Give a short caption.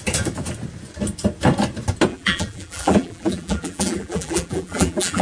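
Hard tools and drill bits being handled and swapped: scattered clicks and knocks.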